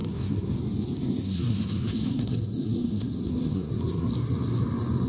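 Distant powered paraglider's (paramotor's) engine droning steadily, with wind rumbling on the microphone.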